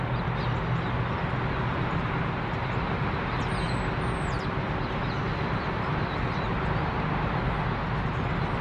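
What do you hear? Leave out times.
Diesel locomotive running with a steady, deep engine hum.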